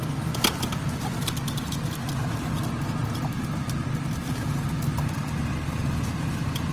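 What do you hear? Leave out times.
Rooftop air-conditioning unit running with a steady low mechanical hum, broken by a couple of sharp ticks.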